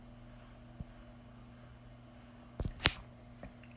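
Low steady hum with a faint click about a second in, then two sharper clicks close together near the three-second mark and a softer one just after.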